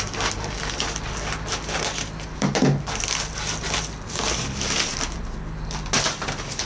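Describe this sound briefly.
Plastic mailer bag and wrapping being cut with scissors and pulled open by hand, crinkling and rustling in irregular bursts.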